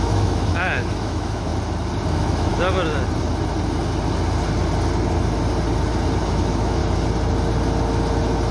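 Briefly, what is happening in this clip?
Large tractor-driven wheat thresher running steadily under load as wheat straw is fed in, together with the MF 260 tractor's diesel engine driving it: a loud, continuous mechanical drone with a low hum and a steady whine.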